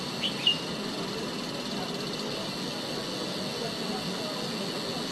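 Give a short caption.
Cicada buzzing.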